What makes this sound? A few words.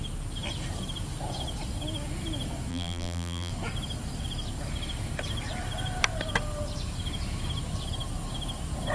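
chicken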